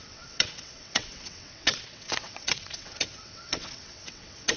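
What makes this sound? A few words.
wood chopping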